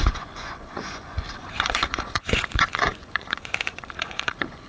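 Kayak paddling: the paddle splashes and water drips around the boat. A dense run of sharp, crackling clicks starts about one and a half seconds in.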